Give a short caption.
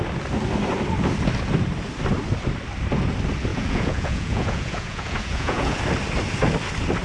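Wind buffeting the action camera's microphone and water rushing and spraying past the hull of a Musto Skiff planing fast, a steady heavy rumble with constant gusty flutter.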